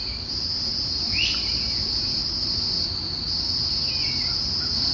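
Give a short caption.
Insects trilling in a steady high-pitched drone.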